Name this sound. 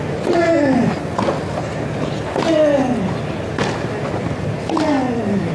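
tennis rally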